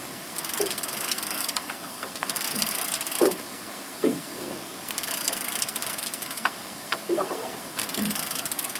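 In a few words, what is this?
fishing reel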